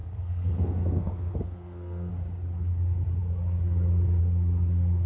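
Cessna 208B Grand Caravan's PT6A turboprop and three-blade propeller droning steadily at climb power after takeoff: a low hum with a few evenly spaced higher overtones, growing a little louder and then easing near the end. Some irregular low buffeting is mixed in during the first second and a half.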